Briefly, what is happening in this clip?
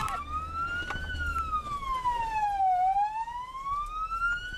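Vehicle siren wailing.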